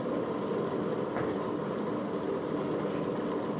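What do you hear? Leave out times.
Ultra Mini tabletop wet grinder running steadily, its motor humming as the conical stones turn the soaked rice and dal into idli batter in the rotating steel drum.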